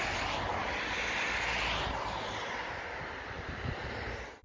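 A steady rush of wind and road noise that swells about one and a half seconds in. Near the end it cuts off suddenly to a louder low rumble of a car driving.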